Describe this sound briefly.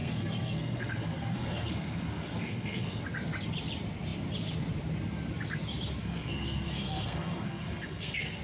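Outdoor ambience: insects trilling steadily on several high notes, with scattered short bird chirps and a steady low rumble underneath.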